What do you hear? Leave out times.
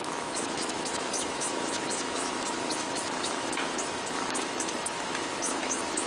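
Kitten purring steadily as it suckles and kneads, with many quick, soft clicks from its sucking.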